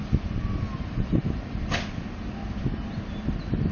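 PKP EU07 electric locomotive hauling a passenger train as it approaches: a low, uneven rumble, with one sharp click about halfway through.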